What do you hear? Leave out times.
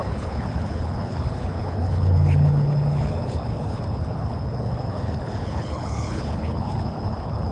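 Night insects trilling in one steady high-pitched tone over a low outdoor rumble.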